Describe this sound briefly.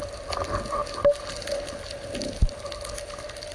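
Underwater sound during a spearfishing dive: a steady hum with many scattered sharp clicks and knocks.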